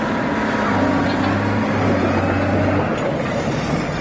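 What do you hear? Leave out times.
Caterpillar D6D crawler dozer's six-cylinder diesel running as the dozer travels, its note shifting several times. Over it the steel tracks squeal in high notes that rise and fall.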